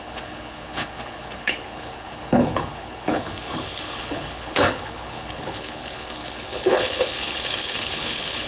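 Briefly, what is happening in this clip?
Sliced onion frying in a little hot fat in an enamel pot.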